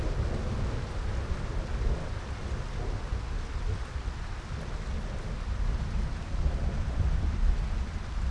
Luttons, UK - thunderstorm ... moving away ...
thunderstorm ... moving away ... xlr sass to zoom h5 ... background noise ...